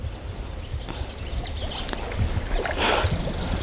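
Wind noise on the microphone: an uneven low rumble, with faint rustling and a short hiss about three seconds in.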